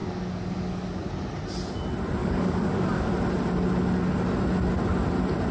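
A train running, with a steady hum under its rumble, getting louder from about halfway through.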